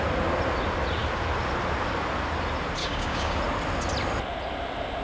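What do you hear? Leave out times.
Steady city street traffic noise.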